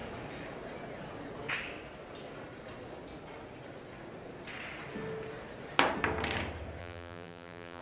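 A pool shot with Predator Arcos II resin balls: the cue tip strikes the cue ball sharply about six seconds in, followed within half a second by lighter clicks of balls colliding and a brief rumble of balls rolling on the cloth. There is a single sharp click about two seconds in. The rest is near silence.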